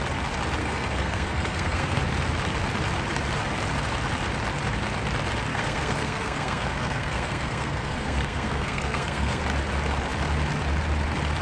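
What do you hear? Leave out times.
Steady rain pattering on a black vinyl umbrella canopy, an even hiss of many drops.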